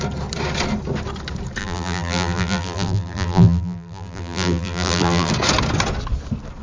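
Handling noise of a fish being worked out of a mesh landing net: irregular rustling and small clicks, with one dull thump about three and a half seconds in.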